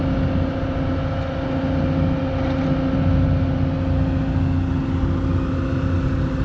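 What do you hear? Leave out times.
Volvo FMX truck's diesel engine running steadily: a low rumble with a steady hum over it.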